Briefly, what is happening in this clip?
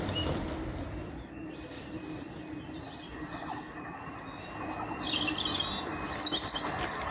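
A Southern electric multiple unit train runs past the platform.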